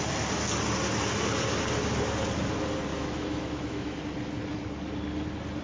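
Ford Super Duty pickup truck driving slowly past at close range, its engine running with a steady low hum, louder about a half to one and a half seconds in.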